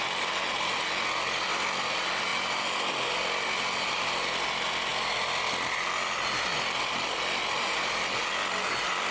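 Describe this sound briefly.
Corded electric reciprocating handsaw running and cutting through a tree branch.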